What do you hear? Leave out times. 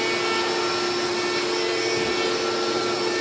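CNC router spindle and its dust-extraction vacuum running steadily while milling a carbon fiber sheet: a constant rushing noise with a steady whine over it.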